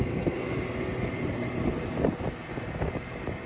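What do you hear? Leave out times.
Snowmobile engine running steadily under way, heard from the rider's seat with wind rushing past the microphone.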